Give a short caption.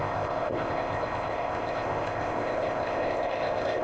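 GenScript AmMag SA magnetic-bead purification instrument running.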